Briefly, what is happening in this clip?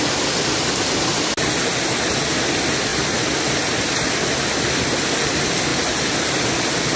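Woodland waterfall rushing steadily.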